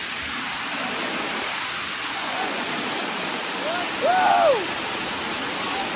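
Steady rushing of a waterfall pouring onto rocks. About four seconds in, a person's short call rises and falls in pitch over the water noise.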